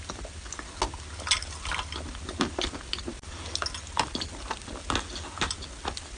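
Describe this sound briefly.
Close-miked chewing of school chalk coated in wet paste: a dense run of crunches and small wet mouth clicks at uneven spacing, over a steady low hum.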